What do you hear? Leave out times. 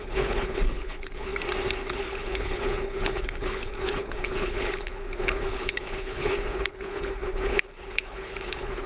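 A vehicle on the move: a steady drone of engine and road noise over a heavy low rumble, peppered with sharp clicks and crackles.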